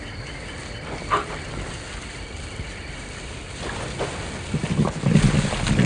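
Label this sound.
badger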